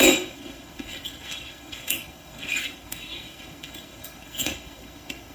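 Metal lamp harp and brass socket clicking as they are handled and worked loose: one sharp click just after the start, then a few fainter scattered clicks.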